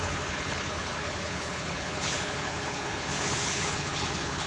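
Diesel engine of a TCM FD50 forklift running steadily as the forklift manoeuvres with a heavy crated load on its forks.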